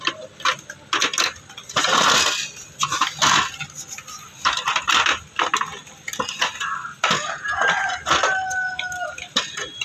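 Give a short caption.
Scattered clicks, taps and knocks of plastic and metal as an old cassette radio's opened plastic cabinet and circuit board are handled and worked with a screwdriver.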